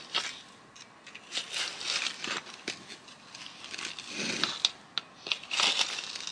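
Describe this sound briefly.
A small hand trowel scraping and crunching down through dry potting soil against the inside wall of a terracotta pot, loosening the plant's root ball. It comes in irregular strokes, some sharp and loud, with short pauses between.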